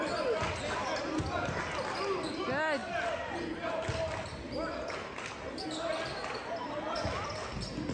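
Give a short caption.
A basketball game in a school gym: the ball dribbling on the hardwood court among players' and spectators' voices and shouts, echoing in the large hall.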